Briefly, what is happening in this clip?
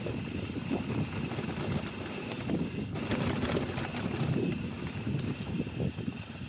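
Mountain bike riding along a rough dirt trail.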